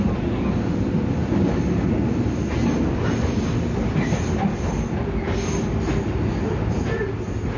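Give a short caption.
Running noise inside a 205 series 3100 subseries electric motor car (MoHa 205): a steady rumble with repeated clicks of the wheels over rail joints.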